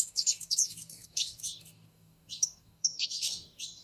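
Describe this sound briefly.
Saffron finches calling.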